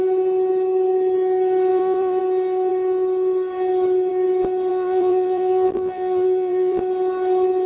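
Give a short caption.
A loud, steady drone held on one pitch with overtones above it, over an even hiss, with faint clicks now and then.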